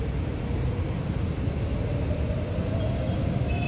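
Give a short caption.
São Paulo Metro Line 3-Red K-series train running past the platform and picking up speed: a loud rumble of wheels on rail under a motor whine that rises in pitch, with two short high squeals.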